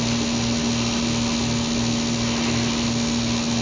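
Steady electrical hum under faint hiss, with a low throb pulsing about three times a second.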